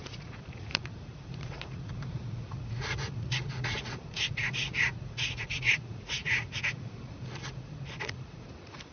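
Marker pen scratching across a small card in a run of quick, short strokes, thickest from about three to eight seconds in, over a faint low hum. Two small sharp clicks come about half a second and half a second in.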